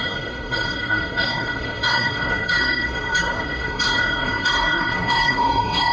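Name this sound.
locomotive bell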